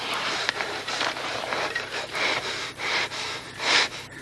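Heavy, irregular breathing and snorting from the sleeping chorus of Furies, with one louder breath about three and a half seconds in, over a steady low electrical hum.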